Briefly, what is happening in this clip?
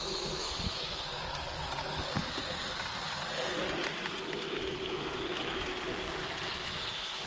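Sky cycle, a bicycle hung from an overhead steel cable, rolling along the cable with a steady whirring hum, with wind gusting in low rumbles on the microphone.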